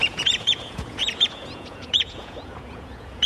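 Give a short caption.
Plover giving sharp, high alarm calls at a monitor lizard, a nest predator.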